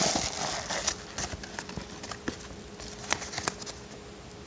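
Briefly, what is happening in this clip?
Padded Jiffylite mailer envelope being handled.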